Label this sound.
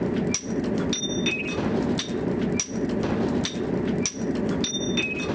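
knocking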